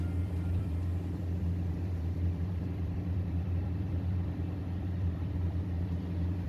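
Motorboat's engine running steadily while under way, an even low drone.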